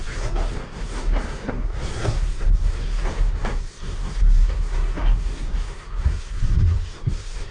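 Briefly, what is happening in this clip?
Vinegar poured from a plastic bottle into a bathtub drain packed with baking soda, with a few clicks and a soft hiss.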